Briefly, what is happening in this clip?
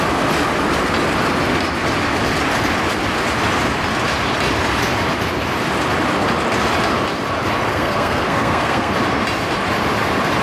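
Freight train cars rolling past, with steel wheels clicking over the rail joints in a steady rumble.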